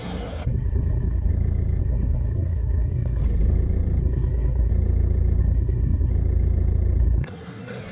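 A car heard from inside its cabin: a steady, loud low rumble with the higher sounds muffled, starting abruptly about half a second in and cutting off just before the end.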